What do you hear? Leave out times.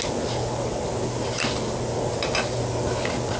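Small wire cutter clicking shut on a diecast model's thin metal hood-hinge loop, pinching it smaller: a few sharp snips, the first a quick double and the last the loudest, over near silence.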